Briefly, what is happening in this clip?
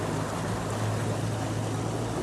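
Small outboard motor on an aluminium boat running steadily at low speed, a constant low drone, with water moving past the hull.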